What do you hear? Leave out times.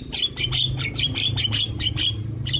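Javan myna singing a long, rapid chatter of sharp clicking and whistled notes.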